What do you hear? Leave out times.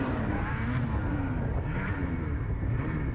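Snowmobile engines revving up and down over and over while the sleds plough through deep powder, in several clips joined together.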